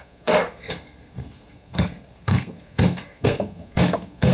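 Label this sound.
dough slapping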